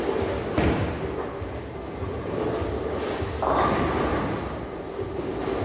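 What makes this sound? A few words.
bowling ball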